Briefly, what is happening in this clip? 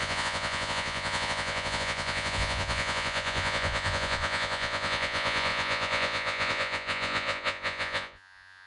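3D-printed compressed-air engine running on 60 psi air: a fast, steady chatter of hissing exhaust puffs from its valve.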